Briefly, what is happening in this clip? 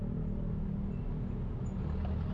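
Steady traffic noise heard from a mountain bike riding in city traffic: cars, vans and motorcycles running close by, with a low rush of wind over the action camera's microphone.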